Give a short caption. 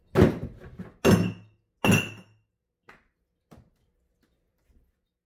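Glass wine bottles dropped into a plastic wastebasket.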